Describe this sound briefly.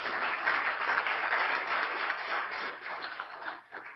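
Audience applauding: a few single claps.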